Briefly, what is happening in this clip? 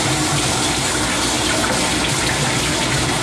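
Tap water running steadily into a sink as hands are rinsed under it.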